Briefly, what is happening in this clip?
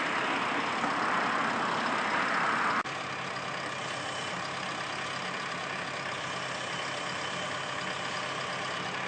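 Diesel engine of a telehandler running steadily on a steel-erection site.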